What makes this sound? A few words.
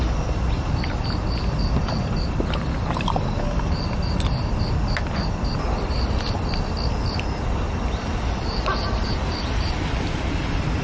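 insect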